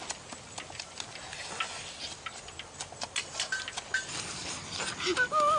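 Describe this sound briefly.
Close-up eating sounds of roasted chicken being torn and chewed by hand: a stream of irregular wet clicks and smacks.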